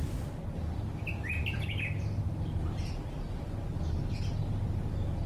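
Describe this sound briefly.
Small birds chirping: short, high calls scattered throughout, over a low steady rumble of outdoor ambience.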